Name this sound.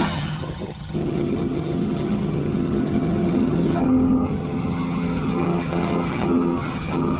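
dirt bike engine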